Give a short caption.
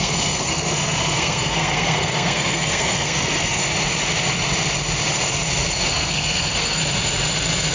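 Northrop F-5E Tiger II jets running their engines at idle while parked: a steady, loud jet whine with high, even tones over a low hum.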